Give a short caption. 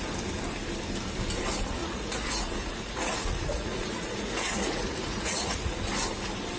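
Spatula stirring and scraping vegetables around a cast-iron kadai in irregular strokes, over a steady sizzle from the hot pan.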